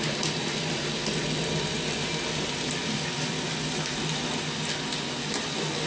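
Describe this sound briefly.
N scale model freight train running on the layout track: a steady whirring hiss from the locomotive motors and wheels, with scattered light clicks, growing slightly louder as the train comes closer.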